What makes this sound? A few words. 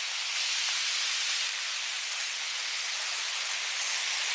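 stream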